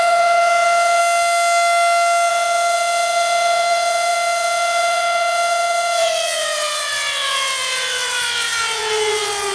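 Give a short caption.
Federal Signal Model 5A tornado siren sounding a super loud steady alert tone.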